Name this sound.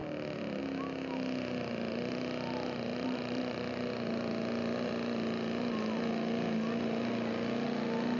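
diesel truck engine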